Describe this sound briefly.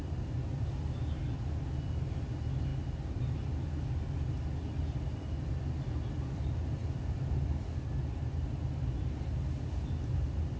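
Inside a moving MTR East Rail Line R-Train, the Hyundai Rotem electric multiple unit: the steady low rumble of the car running along the track at speed.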